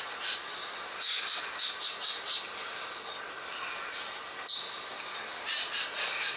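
Red-breasted sapsucker tapping at the tree around its nest hole: irregular runs of quick taps, with one high bird call about four seconds in.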